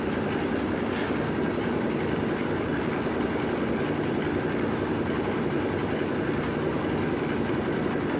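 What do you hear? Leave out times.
Portable concrete mixer running steadily, its engine-driven drum turning with a continuous mechanical rattle as it churns a mix of cement, sand and stone.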